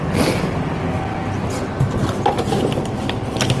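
Light clicks, knocks and rustling of packaging being handled in a foam shipping box, over a steady low hum. The clicks are sharper about two and a half seconds in and again near the end.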